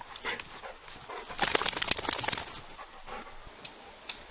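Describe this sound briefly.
A power tool runs in three short bursts.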